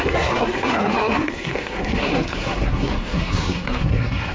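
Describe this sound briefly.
Wind rushing over the camera microphone of a mountain bike riding down a rough dirt-and-gravel trail, with the tyres crunching and the bike rattling over bumps.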